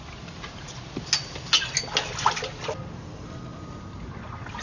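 Aquarium water splashing and dripping as a young mink dives in and swims after goldfish, with a cluster of sharp splashes and small plinking drips between about one and three seconds in, then quieter water movement.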